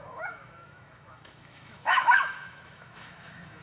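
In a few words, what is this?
monkey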